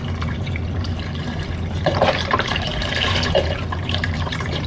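Chicken broth pouring from a carton into a pot of diced tomatoes, a steady stream splashing into the liquid, louder from about two seconds in with a few sharper splashes.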